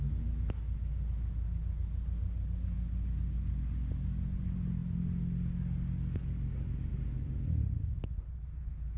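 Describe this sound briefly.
Car engines running at low revs: a steady, loud low exhaust rumble, with engine notes that rise and fall in slow swells as cars pull in and move around the forecourt.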